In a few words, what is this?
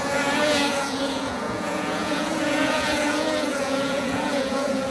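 race car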